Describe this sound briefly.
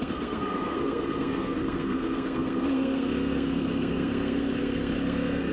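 Two-stroke engine of an 85 cc street-cross Simson moped running steadily under way.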